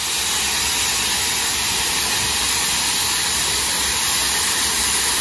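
Steady hiss of steam escaping from a steam locomotive.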